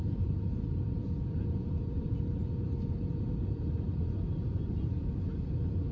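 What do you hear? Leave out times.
Steady cabin rumble of an Airbus A320-family airliner descending on approach with its flaps extended: engine and airflow noise heard from a window seat, with a faint steady hum over it.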